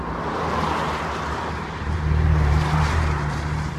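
Cars passing on a wet road: tyre hiss that swells about a second in and again about three seconds in, over a low steady rumble.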